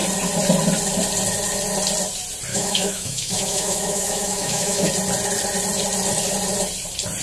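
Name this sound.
water tap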